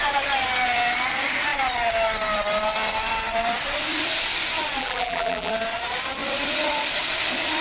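Electric plunge router running and cutting along the edge of a teak board, its motor whine dipping in pitch several times as the bit bites into the wood and climbing back between cuts.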